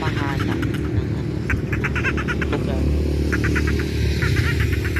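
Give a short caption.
Indistinct voices of people talking, off and on, over a steady low rumble.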